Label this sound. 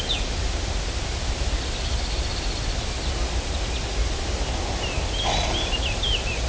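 horse cough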